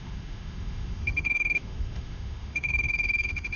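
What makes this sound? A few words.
pinpointer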